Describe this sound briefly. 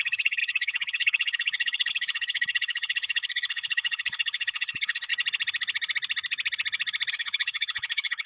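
A recorded bush quail call played as a hunting lure: about eight short sharp notes.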